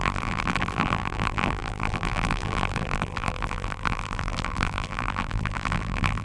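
Bicycle tyres rolling fast down a loose, rocky dirt track, with a continuous crunch of gravel and a rapid clatter of stones and the loaded bike rattling over the bumps.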